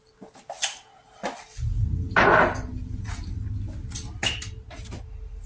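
Kitchen handling noise: a scattering of light knocks and clicks as a drinking glass and a plate are handled on the counter, the loudest knock about two and a half seconds in. A low rumble from the phone being moved starts about one and a half seconds in.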